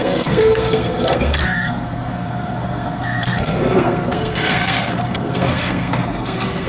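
Leica CV5030 automated glass coverslipper running its cycle: short motor whirs and sharp mechanical clicks from its slide-handling and coverslipping mechanism, over a steady hum, with a brief hiss about four and a half seconds in.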